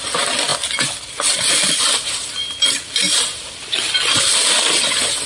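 A long-handled hoe scraping and raking through dry fallen bamboo leaves and sheaths: a crackling rustle that comes and goes with each stroke, with sharp clicks and knocks as the blade catches stalks and twigs.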